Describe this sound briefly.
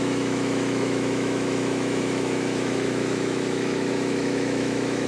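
Frontier portable band sawmill running steadily, its engine holding a constant pitch as the band blade cuts through a white oak log.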